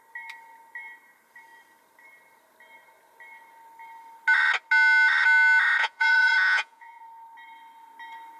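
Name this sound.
train horn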